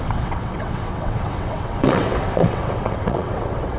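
A firework going off with one sharp, loud bang about one and a half seconds in that dies away. A few fainter pops and crackles follow.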